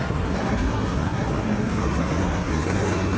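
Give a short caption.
Road traffic passing on a multi-lane road: a steady rumble of engines and tyres.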